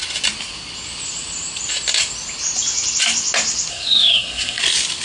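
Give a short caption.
Forest birds calling.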